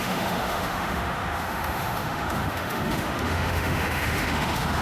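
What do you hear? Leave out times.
Road traffic: a steady wash of passing cars' engines and tyres, with no single event standing out.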